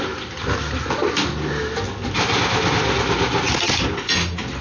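Airsoft rifle shots: a few sharp cracks between about three and a half and four and a half seconds in, over a rustling background.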